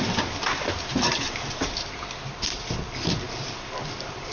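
Scattered light knocks and scrapes of a fabric-covered van wall panel being handled and lifted into place against the metal wall frame.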